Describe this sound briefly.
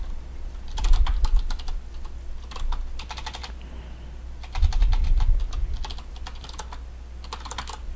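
Typing on a computer keyboard in short bursts of rapid keystrokes, with a few soft low thumps in between.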